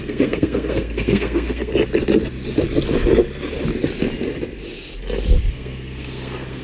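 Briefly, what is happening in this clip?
Jeep Wrangler engine running at low crawling revs, a steady low hum.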